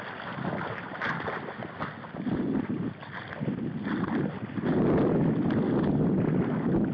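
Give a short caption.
Footsteps wading and sloshing through shallow marsh water and mud, with wind buffeting the microphone.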